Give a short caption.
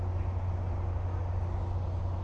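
Steady low rumble of vehicle noise with a constant deep hum.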